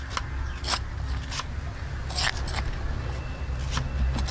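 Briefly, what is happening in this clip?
Spoon scraping pounded curry paste out of a stone mortar and onto a metal tray, with scattered scrapes and light clinks over a steady low hum.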